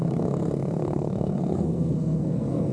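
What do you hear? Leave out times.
Many motorcycle engines running together in a crowd of bikes, sport bikes and scooters mixed, with several riders revving up and down in slow, rising and falling sweeps.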